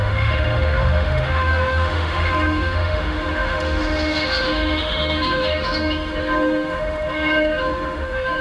Südostviertel, Essen, Deutschland - essen, michael church, bells
An der Michael Kirche. Der Klang der 12 Uhr Glocken. Echos von den Häuserwänden und Strassenverkehr.
At the Michael church. The sound of the 12 o clock bells. Echoes from the walls of the other houses and street traffic.
Projekt - Stadtklang//: Hörorte - topographic field recordings and social ambiences
Essen, Germany, 26 April, 12:00